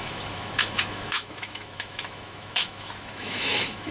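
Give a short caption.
Scattered clicks and small knocks of a PP9 9-volt battery being clipped to its snap connector and fitted into a transistor radio's metal chassis, over a faint steady hum.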